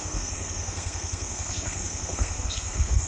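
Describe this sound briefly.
Knife and wooden spoon clicking and clinking against a clay bowl while a papaya salad with crab is cut and mixed: about a dozen irregular sharp knocks.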